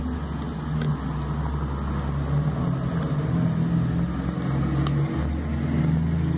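A steady low hum, like a motor running, under the soft rustle and a couple of faint ticks of glossy catalogue pages being flipped quickly by hand.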